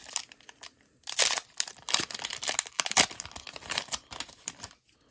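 Foil wrappers of Pokémon trading-card booster packs crinkling as the packs and cards are handled, in a run of irregular crackles that stops about five seconds in.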